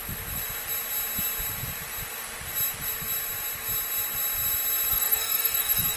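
Steady electrical buzz with a thin high whine from a powered-on CRT television, with irregular soft low knocks from handling.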